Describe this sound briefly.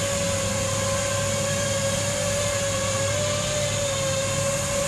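Upgraded 5-inch FPV quadcopter in flight, its iFlight Xing-E motors and Nazgul 5140 propellers giving a steady buzzing whine.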